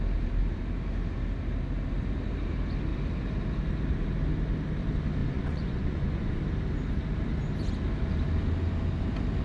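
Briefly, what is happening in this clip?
Caterpillar 140H motor grader's diesel engine running steadily while it levels a gravel sub base, with scattered light clicks.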